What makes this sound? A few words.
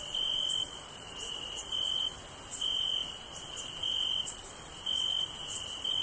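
cricket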